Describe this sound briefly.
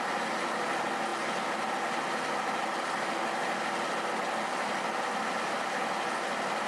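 Wickman multi-spindle automatic screw machine running.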